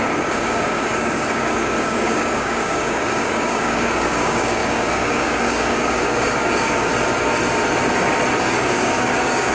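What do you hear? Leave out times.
Meitetsu 6500 series electric train running steadily at speed, heard inside motor car Mo 6461: the constant noise of the traction motors and wheels on the rails, with faint motor tones that slowly drift in pitch and a few small knocks.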